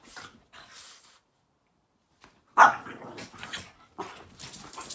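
Boston Terrier and French Bulldog in rough play, barking: one sharp, loud bark nearly three seconds in, followed by several shorter barks and play noises, after a brief quiet gap.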